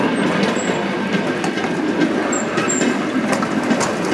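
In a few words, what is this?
rail trolley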